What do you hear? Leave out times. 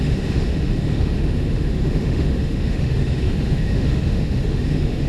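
Steady heavy drone of a CH-149 Cormorant search-and-rescue helicopter hovering, its rotors and three turbine engines heard from the open cabin door, with a faint high whine over the low rumble.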